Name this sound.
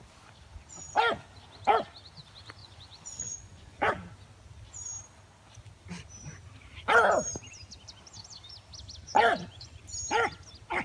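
dog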